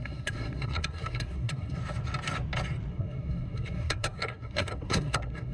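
Irregular metallic clicks and ticks of a wrench working the motor-mount nuts of a belt-driven exhaust fan, tightening them to take up a loose drive belt, over a steady low hum.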